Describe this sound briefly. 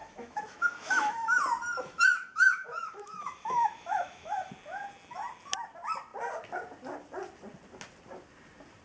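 A litter of three-week-old puppies whimpering, yipping and squealing, with many short high calls overlapping.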